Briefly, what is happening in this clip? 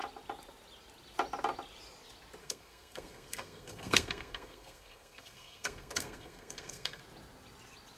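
Sharp knocks and clatter of split bamboo slats being handled and fixed onto a bamboo chicken coop wall.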